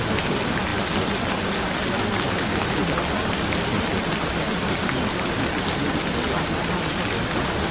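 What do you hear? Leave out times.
Steady rain falling, an even hiss with scattered drops pattering.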